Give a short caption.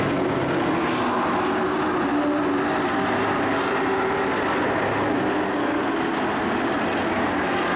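Dirt-track race trucks' engines running at racing speed, several engines overlapping in a steady, loud drone whose pitches waver up and down.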